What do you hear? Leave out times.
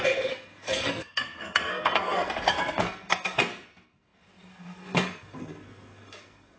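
White ceramic plates and bowls clinking and clattering as a dishwasher is unloaded and the crockery is stacked onto cupboard shelves.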